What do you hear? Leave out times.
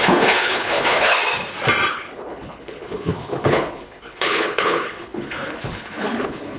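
Dishes and metal cookware clattering and clinking as they are handled and tossed into a trash bag, in an irregular run of knocks and clanks, some ringing briefly.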